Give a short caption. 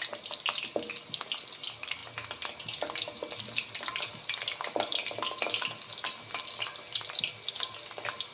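Hot oil in a kadai sizzling and crackling as potato slices stuffed with chicken go in one at a time.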